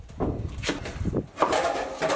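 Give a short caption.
Knocks, clunks and scraping of a long wooden board being handled, lifted and swung overhead, with a few sharp knocks among the clatter.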